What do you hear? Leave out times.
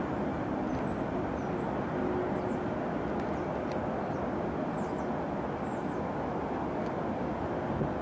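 Steady jet engine rumble of an Airbus A319 on final approach for landing.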